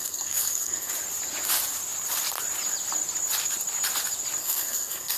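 A steady high-pitched insect chorus, with footsteps scuffing on a leaf-covered dirt trail. A single sharp click about halfway through.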